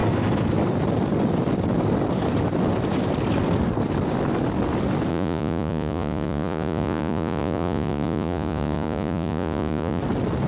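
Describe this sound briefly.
Steady rush of wind over the microphone with the road noise of a moving car.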